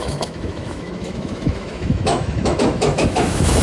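Low, steady rumble of heavy diesel machinery, with a quick run of knocks a little past the middle. Near the end a rushing noise swells.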